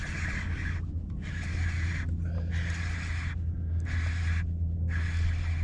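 Baitcasting reel being wound in repeated short spells, a hiss that starts and stops about seven times over a steady low hum.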